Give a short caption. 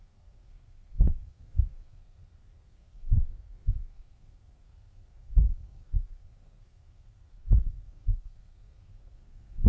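A resting human heart heard through a stethoscope pressed to the chest.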